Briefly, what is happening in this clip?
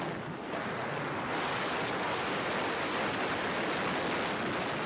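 Steady, loud wind buffeting the microphone of a moving vehicle on a dirt road, with the vehicle's engine and tyre noise running beneath it.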